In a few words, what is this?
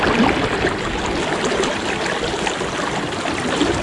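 river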